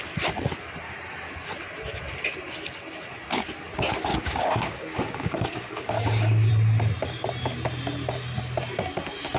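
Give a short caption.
Cardboard model-aircraft box being handled and turned over in the hands.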